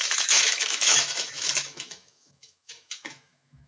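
Foil trading-card pack wrapper crinkling as it is torn open for about two seconds, followed by a few light clicks as the cards are handled.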